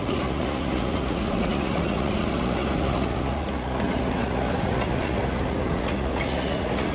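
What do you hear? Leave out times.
Twin-section 2M62U diesel locomotive rolling past, its diesel engines running while its wheels clatter over the rail joints in a steady clickety-clack.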